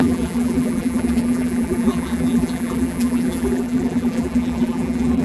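Room tone: a low steady hum with faint background noise and a few faint ticks.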